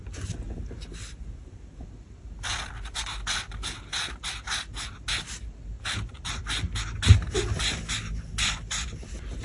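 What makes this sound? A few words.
marker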